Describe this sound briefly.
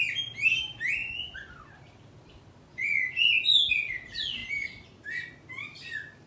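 Caged orange-headed thrush (punglor) singing.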